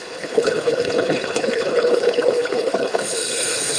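Scuba diver's exhaled air bubbles gurgling and crackling past the camera underwater, starting about half a second in and lasting a little over two seconds. A faint steady high whine follows near the end.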